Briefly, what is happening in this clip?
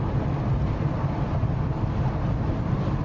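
Car engine heard from inside the cabin under hard driving.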